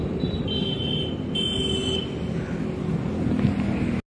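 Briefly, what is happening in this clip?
Street traffic noise: a steady hum of passing vehicles.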